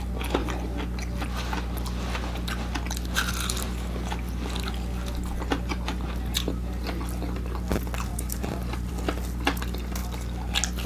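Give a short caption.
Biting and chewing of an extra-crispy deep-fried chicken leg.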